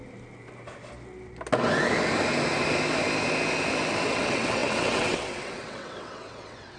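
A countertop blender is switched on with a click about one and a half seconds in. Its motor whines up to speed and runs steadily, puréeing a thick orange mixture. About four and a half seconds in it is switched off and spins down with a falling whine.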